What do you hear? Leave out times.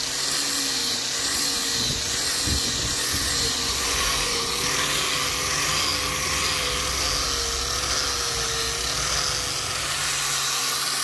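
Electric angle grinder with a sanding disc running and sanding a rosewood axe handle: a steady motor whine over the hiss of abrasive on wood.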